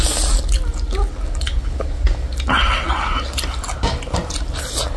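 Close-miked chewing of a mouthful of wet chatpate, a spicy puffed-rice snack, with many small moist clicks. A metal spoon scrapes the plate at the start.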